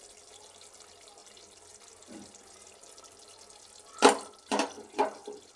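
Three sharp knocks about four to five seconds in, the first the loudest: a spoon knocking against the vessel as spiced yogurt is spooned onto chicken. Beneath them is a faint, steady sizzle of the chicken frying on a low flame.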